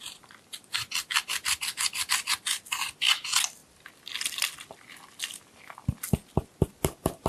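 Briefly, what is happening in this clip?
A metal-tipped tool scraping pressed eyeshadow powder out of the pans of a plastic makeup palette.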